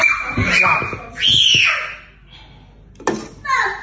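A person's voice making high, drawn-out wordless sounds in the first two seconds. A short lull follows, then more voice near the end.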